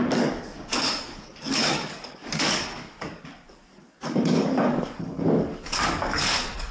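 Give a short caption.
Wooden maple stair spindles and rail being wrenched and knocked loose by hand: repeated knocks, cracks and clatters of wood, coming in clusters with short pauses between them.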